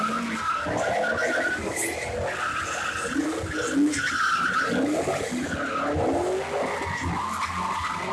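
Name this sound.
tire squeal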